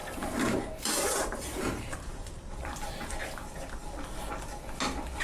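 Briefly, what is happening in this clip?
Metal spoon stirring thick salted-egg-yolk sauce in a non-stick frying pan, scraping and rasping against the pan in irregular strokes.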